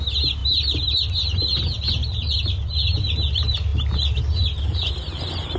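A brood of Cornish Cross baby chicks peeping together: a dense, continuous chorus of short, high, falling peeps, over a steady low hum.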